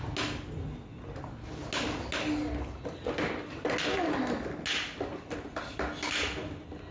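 Plastic toy excavators being handled, knocking against each other and the tile floor: a series of sharp, uneven clacks, about a dozen in all.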